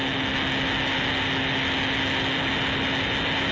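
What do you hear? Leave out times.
Electric motor and propeller of an XK DHC-2 A600 RC plane, recorded up close by a camera on the plane: a loud, steady whine over a rushing noise.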